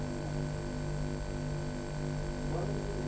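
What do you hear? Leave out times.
Steady electrical mains hum with a faint, regularly pulsing buzz over it and a thin high-pitched whine.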